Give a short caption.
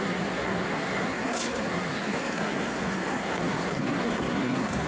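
iRobot Roomba e5 robot vacuum running over carpet strewn with confetti, a steady whir of its suction motor and brushes.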